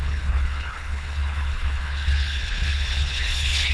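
Radio-controlled car approaching along the track, its high whir growing louder over the last two seconds, over a steady low rumble.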